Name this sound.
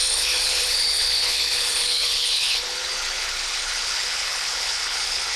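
angle grinder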